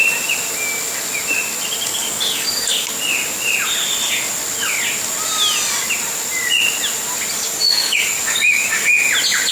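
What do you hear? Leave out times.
Several small birds chirping and twittering.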